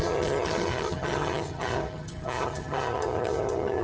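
Amtrak GE Genesis diesel locomotive's air horn sounding as it passes close by: a long blast ends about a second in, then come a few short blasts and another long blast near the end, over the low rumble of the moving train.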